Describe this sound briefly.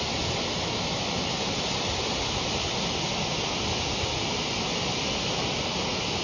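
Steady rushing of water flowing through a reservoir dam, the flow raised by several days of heavy rain.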